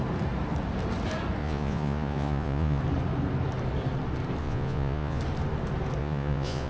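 Street traffic: vehicle engines running with a steady low hum.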